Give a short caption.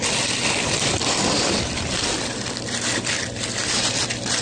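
Shipping-box packaging rustling and crinkling as it is handled while a vacuum cleaner is taken out.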